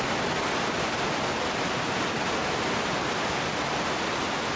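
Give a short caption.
Small river waterfall.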